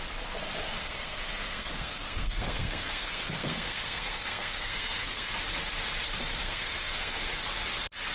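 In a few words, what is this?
deep frying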